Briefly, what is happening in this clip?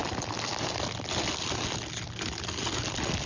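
Clear plastic packaging bag crinkling and rustling in irregular bursts as hands pull and work at it to get it open.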